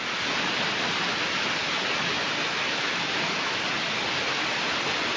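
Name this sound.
pouring water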